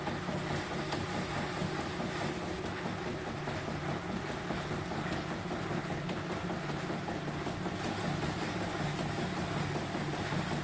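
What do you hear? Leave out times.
CNY portable embroidery machine stitching a design, its needle mechanism running in a steady, fast run of strokes. It is running smoothly and no longer snagging, after a fault of irregular stitching caused by built-up dirt.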